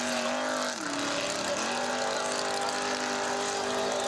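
Formula Offroad buggy's engine running at high revs as the car climbs a steep sand hill. Its pitch dips about a second in, then climbs back to a steady high note, over a steady hiss.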